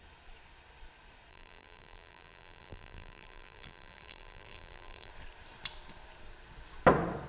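Glass bottle of triple sec being handled over a metal cocktail shaker: a run of light clicks as its cap is worked at the neck, then one solid knock as the bottle is set down on the table near the end.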